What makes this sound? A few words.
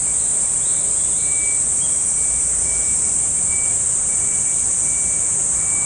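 insects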